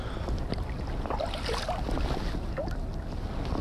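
Shallow creek water running under a steady low rumble, with a few small splashes and scuffs as a hooked coho salmon is drawn in and grabbed by hand.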